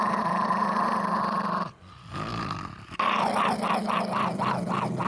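Small dog giving a warning growl, guarding a sweater it lies on. The steady growl breaks off for about a second, then comes back in quick pulses, about four a second, before turning steady again.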